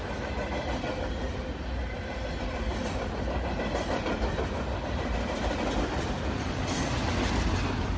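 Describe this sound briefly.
Freight train of loaded flatcars rolling past close by: a steady rumble of steel wheels on the rails with clickety-clack over the rail joints.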